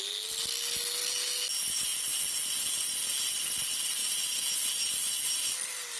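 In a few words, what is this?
angle grinder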